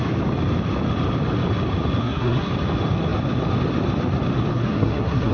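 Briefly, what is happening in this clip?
Motorcycle running steadily on the move, with a steady rush of wind over the microphone.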